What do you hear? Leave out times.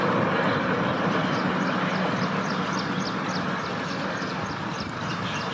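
Passenger train running away down the line at about 90 km/h: a steady rumble of wheels on track that slowly fades.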